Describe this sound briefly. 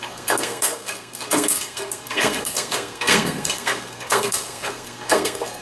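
OTC 25-ton hydraulic shop press being worked to crush a die-cast metal toy.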